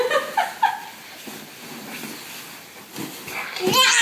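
A toddler's voice: a few short, pitched vocal sounds in the first second, then quiet, then a loud vocal burst right at the end.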